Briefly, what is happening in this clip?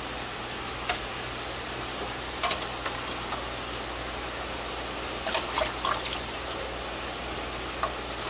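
Steady low hum and trickling water in an aquarium fish room, with scattered small splashes and knocks as fish are netted out of a tank and tipped into buckets.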